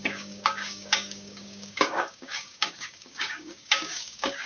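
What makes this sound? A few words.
frying garlic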